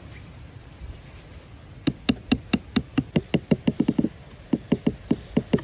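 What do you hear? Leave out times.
Hatchet head tapping a wire U-staple into the soil at the bottom of a dug hole.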